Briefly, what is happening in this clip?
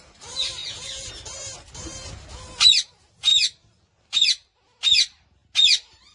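White ringneck parakeet hen and her nestlings calling in a nest box.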